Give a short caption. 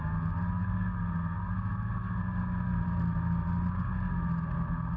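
Snowmobile engine running steadily at trail speed, heard close up from the machine being ridden; its pitch rises and falls a little with the throttle.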